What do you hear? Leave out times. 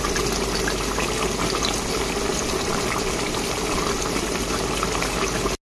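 Stewed chicken simmering in a pot of brown gravy: a steady bubbling with faint scattered pops.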